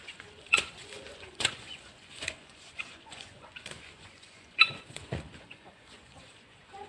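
A hoe chopping into damp garden soil about once a second, each stroke a short scraping thud, as a shallow trench is dug.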